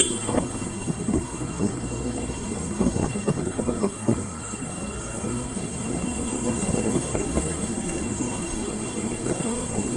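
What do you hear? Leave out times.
Steady wind and road noise from a vehicle moving along a wet road.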